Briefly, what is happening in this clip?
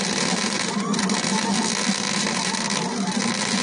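Arc welding on a steel tractor loader bucket.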